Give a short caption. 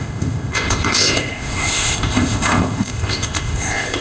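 Metal parts of a MORryde slide-out kitchen frame being fitted by hand: scattered clicks and clanks of metal on metal as a stopper plate is set against the slotted side panel.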